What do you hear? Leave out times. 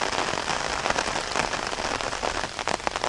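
Steady rain falling on leaves: a dense patter of drops.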